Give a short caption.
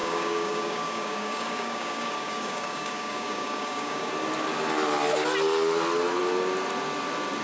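Road traffic.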